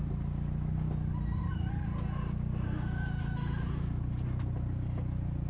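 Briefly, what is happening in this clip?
Off-road rock-crawler buggy engines running.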